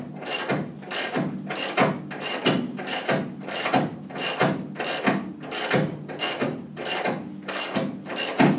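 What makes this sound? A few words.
ratchet wrench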